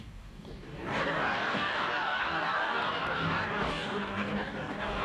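An audience laughing, the laughter breaking out about half a second in and carrying on loudly.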